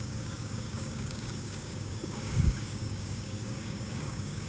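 Steady chorus of insects chirping, with a brief low thump about two and a half seconds in.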